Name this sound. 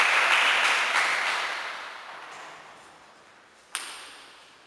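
table tennis ball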